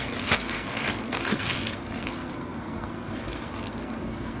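Clear plastic bag crinkling and rustling as a subwoofer is worked out of it, busiest in the first second and a half, over a low steady hum.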